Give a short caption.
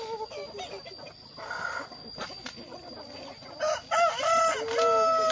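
Free-range chickens clucking.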